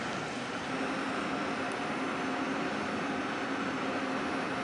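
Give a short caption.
Nagasaki streetcar in a tram depot, humming steadily.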